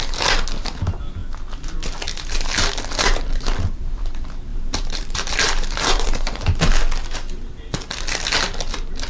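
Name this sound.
card pack wrapper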